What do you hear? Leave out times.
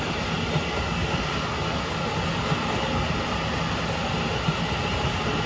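Electric multiple-unit commuter train passing close by.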